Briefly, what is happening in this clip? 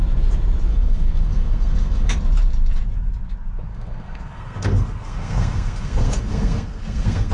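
Engine idling, heard from inside the cab of a 1966 Chevrolet C20 pickup.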